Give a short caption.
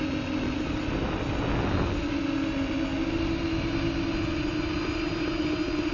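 Brushless motors and triblade propellers of a modded MJX Bugs 3 quadcopter in flight, a steady multi-tone hum whose pitch drifts with throttle.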